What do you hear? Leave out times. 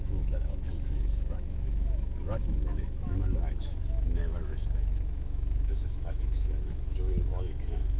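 A bus engine idling with a low, regular throb, under the murmur of other people's voices.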